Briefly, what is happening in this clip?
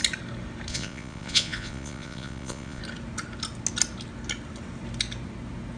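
Gum chewing close to the microphone: irregular, wet smacking clicks of the mouth and gum, some sharper than others, over a steady low hum.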